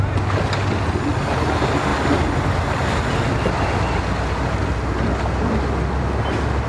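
Sea-Doo personal watercraft engine running steadily at low speed, a constant low hum, as the craft moves slowly off its trailer with water churning at the stern.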